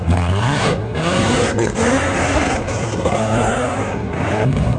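Monster truck engine revving up and down about three times as the truck drives, with a rush of noise under the engine.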